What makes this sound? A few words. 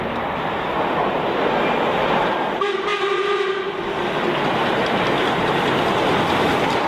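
steam locomotive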